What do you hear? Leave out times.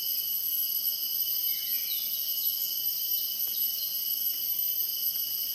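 A steady insect chorus: several continuous high-pitched buzzing tones layered at different pitches, with short faint chirps scattered over it.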